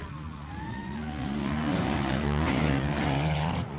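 Motocross bike engines revving up and down as the bikes race past on the track, the sound swelling to its loudest about three seconds in.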